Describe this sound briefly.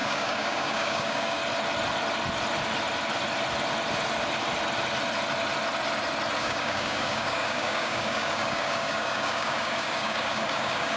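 Milling machine cutting a port into an aluminium rotary engine rotor housing: a steady, loud machining whine and hiss that holds even throughout.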